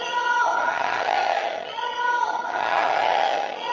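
Concert crowd shouting a chant in call and response with a singer, loud and rhythmic, over a repeating two-note tone that steps down in pitch about every two seconds.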